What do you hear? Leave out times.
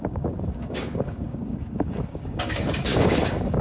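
Wiegand alpine coaster sled running down its steel rails: a continuous rumble of the wheels on the track, with gusts of wind buffeting the microphone.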